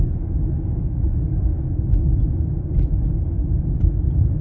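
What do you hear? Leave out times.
Steady low rumble of road and engine noise heard from inside a moving car's cabin, with a few faint clicks.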